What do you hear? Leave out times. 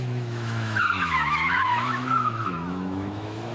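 Fiat Seicento Sporting Abarth rally car's small four-cylinder engine revving hard, its pitch rising and falling with the throttle.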